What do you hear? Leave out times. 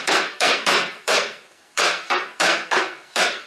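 A toddler drumming with his hands on a wooden wardrobe door.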